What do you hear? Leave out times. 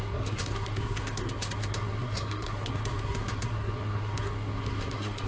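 Typing on a computer keyboard.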